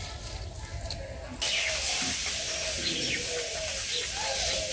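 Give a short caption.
Water splashing and sloshing in a plastic bucket as leafy greens are rinsed by hand, with small clicks of handling.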